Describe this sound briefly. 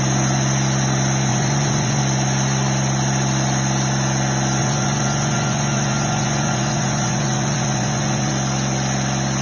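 Wide portable bandsaw mill running steadily at an even pitch while its band blade saws through a large ash log.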